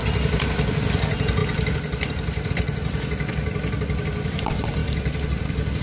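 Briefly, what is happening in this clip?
A steady low engine rumble runs throughout.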